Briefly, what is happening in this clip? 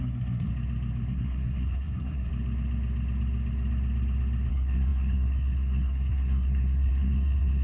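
Ford E350's 7.3-litre Power Stroke V8 turbo-diesel running at idle, heard at the rear by its dual 5-inch exhaust outlets: a steady, deep drone.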